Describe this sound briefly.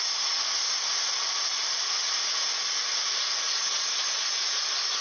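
Compressed air hissing steadily from a small nozzle and venturi, blowing at a plastic fan blade.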